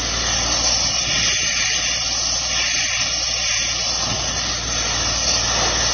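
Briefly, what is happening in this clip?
High-pressure blast nozzle hissing steadily as it is played over the steel side of a dump truck body, stripping rust and old paint.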